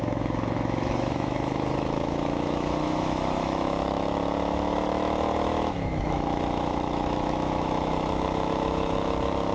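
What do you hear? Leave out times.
Motor vehicle engine accelerating through the gears.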